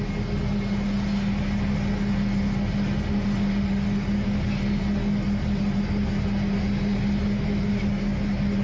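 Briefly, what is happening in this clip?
Steady, loud engine drone with a constant deep hum, from the airliner and de-icing trucks during an aircraft de-icing operation.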